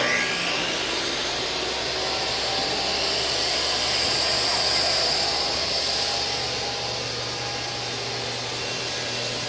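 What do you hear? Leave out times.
Table saw running and cutting wood.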